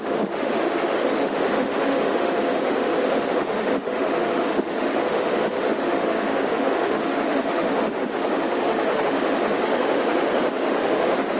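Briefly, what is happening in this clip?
A loud engine running steadily, with a few constant tones over a dense rattle.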